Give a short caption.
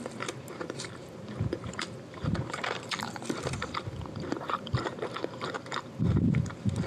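A person chewing and crunching a meal of fried chicken wings and vegetable fried rice close to the microphone.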